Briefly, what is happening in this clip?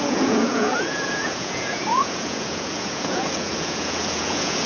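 Steady rush of river rapids around a whitewater raft.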